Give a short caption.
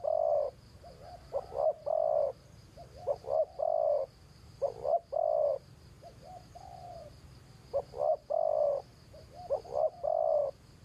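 Spotted doves cooing: bouts of deep, repeated coo phrases with short pauses between them.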